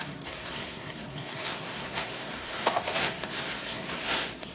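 Clear plastic bag crinkling and rustling as it is handled and opened, with louder crackles about three to four and a half seconds in.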